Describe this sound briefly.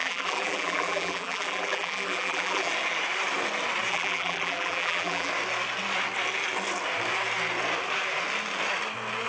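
Handheld immersion blender running continuously in a stainless steel pot, pureeing thick, chunky huckleberry barbecue sauce, its motor pitch wavering as the blade works through the berries.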